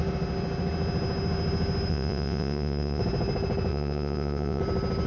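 Helicopter in flight heard from inside the cabin: a steady drone of engine and rotor, with a thin high whine over it.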